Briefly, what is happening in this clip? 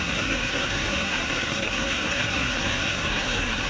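Cessna 172's engine and propeller droning steadily in flight, faint under an even hiss.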